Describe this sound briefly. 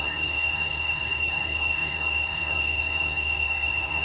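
Steady drone of a light training aircraft in flight, heard through the headset intercom.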